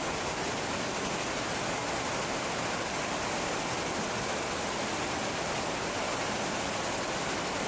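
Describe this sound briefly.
Steady rain falling on a wet floor with puddles.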